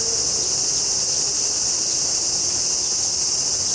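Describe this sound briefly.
Steady high-pitched buzzing chorus of summer insects.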